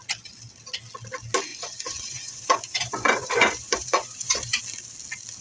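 Chopped cabbage and peas sizzling in hot oil with onions in a nonstick pot, stirred and scraped with a spatula. The sizzle grows stronger about one and a half seconds in, and a run of quick scraping strokes comes in the middle.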